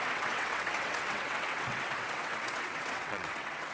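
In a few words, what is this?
applause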